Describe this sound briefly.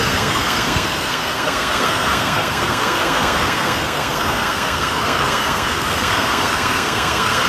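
Heavy monsoon rain pouring down, a dense, steady hiss of rain on the road and wet surfaces.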